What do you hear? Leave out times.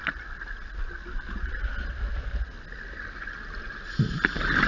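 Scuba diver breathing through an open-circuit regulator underwater.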